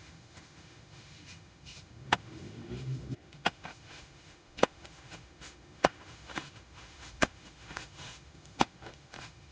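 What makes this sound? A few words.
hoe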